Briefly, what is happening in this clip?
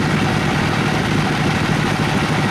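Large sawmill bandsaw running steadily as its blade cuts lengthwise through an Albizia procera (weru) log.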